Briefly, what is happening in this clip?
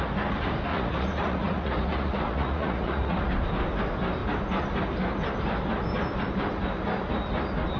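Passenger train running away down the line, its wheels clattering over the rail joints and pointwork in a dense run of clicks.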